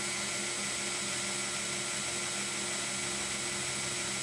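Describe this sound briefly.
Belt grinder running steadily, its motor and sanding belt giving a constant hum with a high whine.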